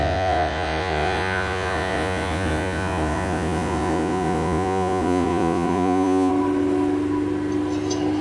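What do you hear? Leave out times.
Yamaha 30 hp outboard motor running steadily.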